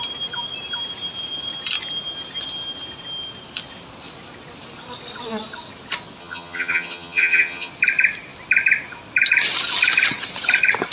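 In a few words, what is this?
insect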